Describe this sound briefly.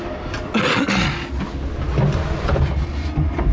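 Knocks and clunks from the cab of a Linde electric forklift as the operator climbs in and shuts the cab door.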